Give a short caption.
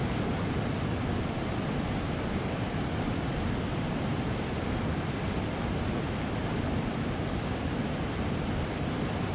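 Water pouring over boulders in a small waterfall: a loud, steady rush of white water.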